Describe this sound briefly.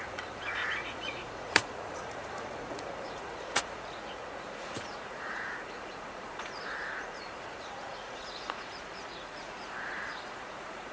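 A golf wedge chipping balls off the grass.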